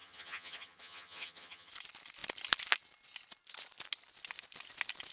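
Plastic cling wrap (Saran wrap) crinkling and crackling as it is pulled off the roll and wound tight around an epoxy-wet carbon fiber hockey stick blade, with a sharper crack about halfway through.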